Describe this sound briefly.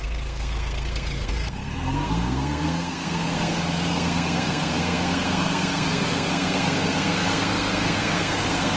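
4x4 engines running.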